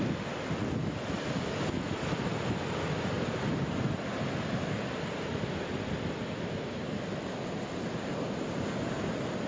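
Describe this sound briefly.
Sea surf: small waves breaking and washing up a sandy beach in a steady, continuous rush that swells and eases gently, with wind rumbling on the microphone.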